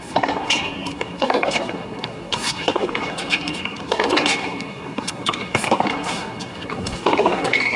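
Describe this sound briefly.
Tennis rally on a hard court.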